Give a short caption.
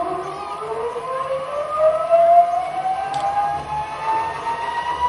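Zipwire trolley pulleys running along the cable, a whine that rises steadily in pitch as the rider picks up speed, over a low rumble.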